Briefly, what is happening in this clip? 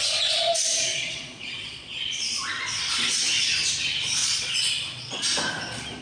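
Budgerigar chicks chirping and chattering in rapid high notes without a break.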